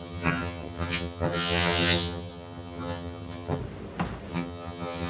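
A kitchen tap runs briefly, a short hiss of water about one and a half seconds in, with scattered small clicks and knocks around it.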